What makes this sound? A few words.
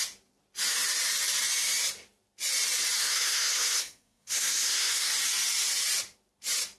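spray adhesive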